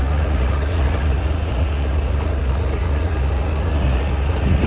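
Motor scooter engine running steadily under way, a constant low hum with road noise over it.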